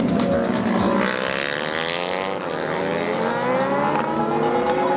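Several racing motorcycle engines revving hard as the bikes race past. Their pitch repeatedly climbs and drops, with more than one engine heard at once.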